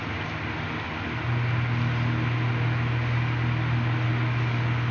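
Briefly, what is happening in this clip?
A steady low mechanical hum over a constant noisy background.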